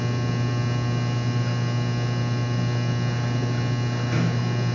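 Steady electrical mains hum with many steady overtones, unchanging throughout; no other clear sound stands out above it.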